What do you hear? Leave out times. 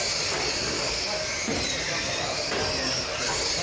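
High-pitched whine of several small electric model racing cars' motors, wavering up and down in pitch as they speed around the track, with a couple of short knocks.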